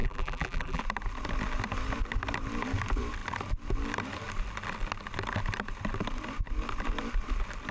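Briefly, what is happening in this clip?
Off-road motorcycle engine revving up and down as the bike is ridden along a rough trail, with frequent sharp knocks and rattles from the bike over roots and rocks.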